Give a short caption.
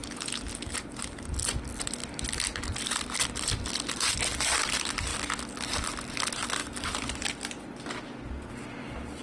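A trading card box and its foil-wrapped pack being torn open and handled: faint, intermittent tearing and crinkling of the wrapper, with light clicks and rustles of cardboard and cards, over a faint steady hum.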